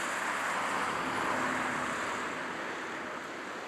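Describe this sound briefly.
Road traffic noise.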